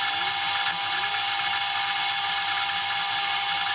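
Warco WM180 mini lathe running steadily with a thin high whine, while a flat metal file is held against the spinning metal handle to round off its stepped end, scraping against it.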